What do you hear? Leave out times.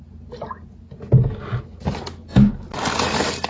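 Someone eating from a bowl with a spoon: crunchy chewing and spoon-on-bowl sounds, with scattered knocks and clatters.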